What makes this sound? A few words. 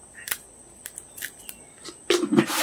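animal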